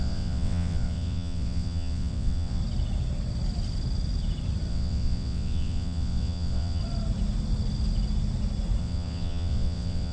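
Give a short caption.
Outdoor nature ambience: insects trilling steadily in repeated pulses.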